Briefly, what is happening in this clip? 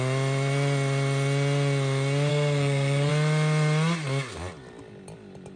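Husqvarna 395XP two-stroke chainsaw running at full throttle, bogging slightly as it cuts through a big trembesi (rain tree) log.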